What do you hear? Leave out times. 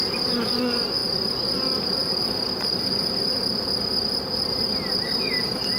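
Buckfast honeybees buzzing over an open hive as a frame covered in bees is lifted, with a steady high-pitched trill above the hum.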